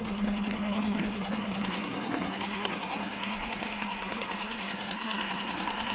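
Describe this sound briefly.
A 2019 Mariner 3.5 hp four-stroke outboard's single-cylinder engine runs steadily in a test barrel of water.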